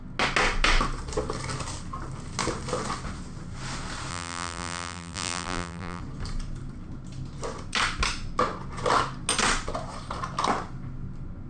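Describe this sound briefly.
Hands handling trading-card boxes and packaging on a glass counter: a string of sharp knocks and clicks, with short spells of tearing and crinkling.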